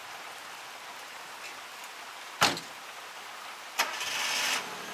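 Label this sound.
car door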